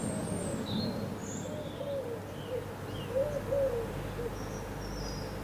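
Birds calling: a series of short, low, arching calls in the middle, with scattered faint high chirps, over the steady rush of flowing river water.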